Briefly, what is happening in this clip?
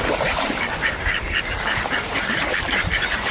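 Mallards and their ducklings calling: a continuous chatter of quick high peeps, with quacks here and there.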